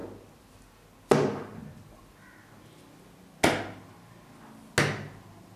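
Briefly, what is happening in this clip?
Sharp taps on a hard surface, single strikes each ringing briefly, at uneven intervals.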